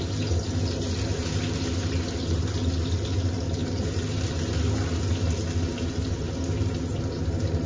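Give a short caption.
Chopped onions and bell peppers sizzling steadily in hot oil in a wok.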